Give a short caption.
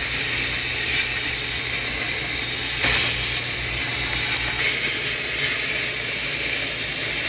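Sandblasting in a blast cabinet: a steady loud hiss of compressed air and abrasive from the blast gun against a rusty sheet-metal frame, with a low hum underneath, changing abruptly a few times.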